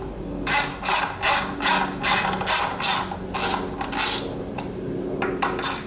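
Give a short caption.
Hand ratchet clicking in several runs of quick, evenly spaced clicks, with pauses between, as T27 Torx fasteners are backed out of an air cleaner backing plate. Metal parts are handled and rubbed between the runs.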